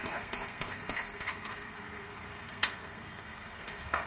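Beaten egg batter sizzling as it is poured into hot coconut oil in a flat pan, with a quick run of sharp clicks and taps in the first two seconds and a few more near the end.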